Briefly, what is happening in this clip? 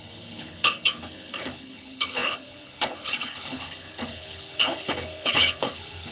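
A spatula stirring and scraping potato cubes and pea masala in an aluminium pot, with frequent irregular clinks against the metal over a steady sizzle of frying in oil.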